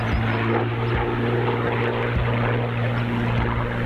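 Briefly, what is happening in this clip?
Supermarine Spitfire's V12 piston engine running as the aircraft flies its display pass.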